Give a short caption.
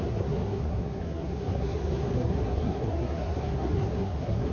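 Steady, loud rush of wind in a snowstorm, deep and unbroken.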